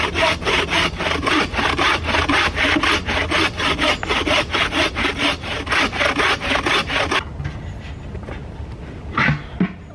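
Bow saw cutting through a dead, damp Scots pine log in quick, even back-and-forth strokes, about three or four a second, stopping about seven seconds in. Two sharp knocks follow near the end.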